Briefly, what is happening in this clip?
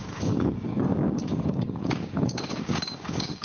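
Irregular knocks of a Valley-Walk aluminium tube-and-mesh cage being handled and taken apart, over a steady low rumble.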